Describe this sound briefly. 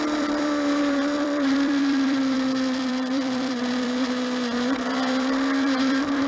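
Motorcycle engine heard from on board, held at steady high revs.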